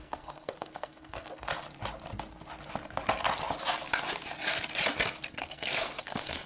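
Hands opening a sealed trading-card box and lifting out a cardboard mini box: plastic wrap crinkling, with cardboard rustling and small taps and clicks that grow busier and louder about halfway through.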